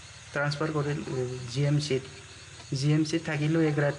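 A man speaking Assamese in a calm interview voice, over a steady chirring of crickets in the background.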